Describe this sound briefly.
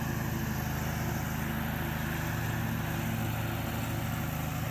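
Snapper Pro 52-inch walk-behind mower running steadily while it cuts grass, its engine holding an even note throughout.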